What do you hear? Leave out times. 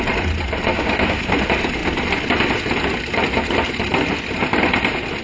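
Paintball markers firing in rapid strings of pops, several guns shooting at once in a near-continuous patter.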